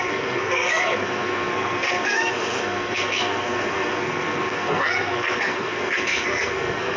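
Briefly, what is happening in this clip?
Tortoiseshell cat making about a dozen short chirps and chattering calls in quick separate bursts: the excited chatter a cat makes at something it sees but cannot reach.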